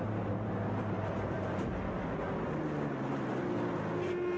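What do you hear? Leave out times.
Military truck's engine running as it drives up, with a low hum.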